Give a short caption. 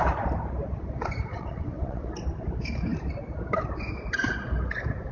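Badminton rackets striking shuttlecocks in an echoing sports hall.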